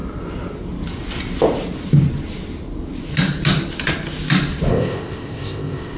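A quick run of sharp clicks and knocks, four or five within about a second and a half near the middle, after two softer thumps, in a small hard-surfaced room.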